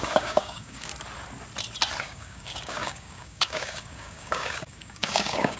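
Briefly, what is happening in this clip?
Wire whisk stirring and scraping through a wet, chunky mix of beaten egg and chopped red bell pepper in a large metal bowl, in uneven strokes.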